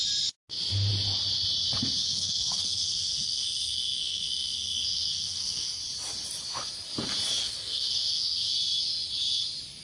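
Steady, high-pitched chorus of shrilling insects, with a brief dropout just after the start and a few faint knocks.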